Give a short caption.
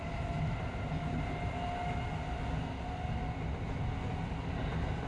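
Keio Line electric commuter train heard from inside the passenger car while accelerating: the traction motor whine climbs in pitch, over a steady rumble of wheels on rail, with a few sharp clacks as the wheels cross rail joints.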